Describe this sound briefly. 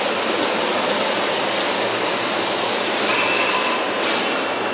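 Steady mechanical din of a truck assembly plant's factory floor.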